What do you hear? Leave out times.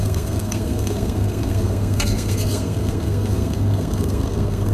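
Food sizzling on a flat steel teppanyaki griddle, with scattered scrapes and clicks of a metal spatula on the steel over a steady low hum.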